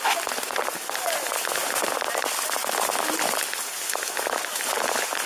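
Dry grass and brush rustling and crackling as it brushes past while a hiker walks through it: a dense, irregular patter of small crackles.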